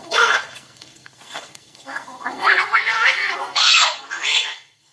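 Two young ginger cats fighting, with harsh cat cries in bursts: a short one at the start, then a longer, louder stretch from about two seconds in that cuts off suddenly near the end.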